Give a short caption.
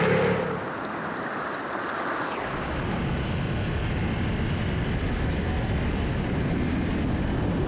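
Ducati Multistrada V4S motorcycle being ridden.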